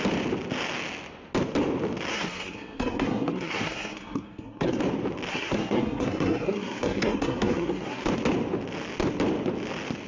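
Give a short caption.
A 49-shot, 1.2-inch consumer fireworks battery firing shot after shot, each a sharp bang that fades away.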